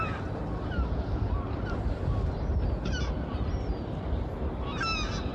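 Young gulls calling: a series of short, thin, rising cries, the clearest a little past halfway and near the end, over a steady low rumble.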